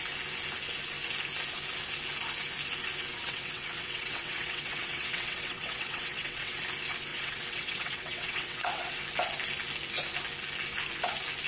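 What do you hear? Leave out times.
Fish frying in hot oil in a wok: a steady sizzle with occasional sharp pops and crackles of spitting oil.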